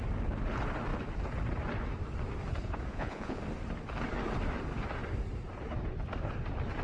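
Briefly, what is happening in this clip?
Mountain bike ridden down a rough trail: wind buffeting the microphone as a heavy rumble, with the tyres and bike rattling and knocking over the ground throughout.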